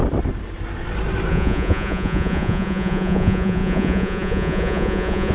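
A vehicle driving along, its engine a steady drone under a low rumble, with wind noise on the microphone.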